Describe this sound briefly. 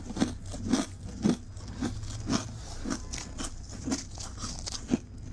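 Close-up crunchy chewing of freezer frost.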